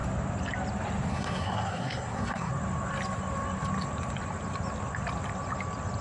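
Hands groping in shallow, muddy paddy-field water while feeling for fish: small splashes, trickles and scattered sharp little clicks over a low steady background, with a faint thin steady tone underneath.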